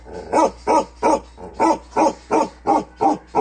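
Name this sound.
dog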